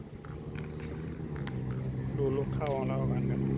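A motor vehicle engine running steadily and growing louder as it draws near, with a few light clicks. Voices come in near the end.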